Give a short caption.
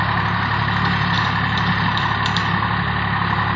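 Diesel engine of a VST Shakti Viraaj 9045 DI tractor running steadily under load as it pulls a rotavator.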